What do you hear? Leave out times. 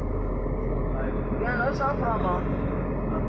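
Inside a moving city bus: the steady drone of the bus's engine and drivetrain with road noise.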